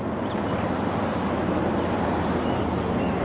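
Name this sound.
outdoor ambience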